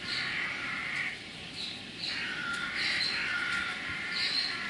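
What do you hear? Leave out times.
Wild birds calling over a steady outdoor background.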